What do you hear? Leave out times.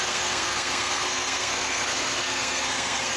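Crane's engine running steadily while hoisting a chiller unit.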